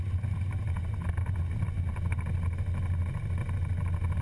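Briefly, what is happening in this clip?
Harley-Davidson Road Glide Custom's V-twin engine running steadily at road speed, a deep rumble under wind rush, heard from a camera mounted on the handlebars.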